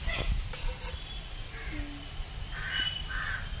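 A bird calling outdoors: a quick run of about four repeated calls in the last second and a half, over a low steady rumble.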